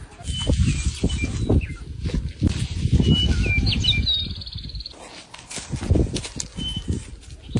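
Small birds chirping in a few short, high whistles over irregular low rumbling and thuds.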